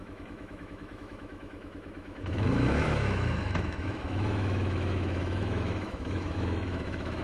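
Motorcycle engine ticking over at low revs, then revved hard about two seconds in and held high for several seconds, dipping briefly and easing back down near the end.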